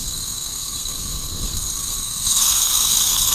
Sasiono, Morska Street - faucet
hiss of a faucet attached to a pipe sticking out of the ground.
Poland, 17 August 2015, 14:03